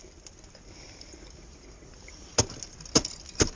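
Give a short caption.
Sharp, irregular knocks and metallic clinks of ice climbing: ice axe picks and crampon points striking waterfall ice, with climbing gear clinking.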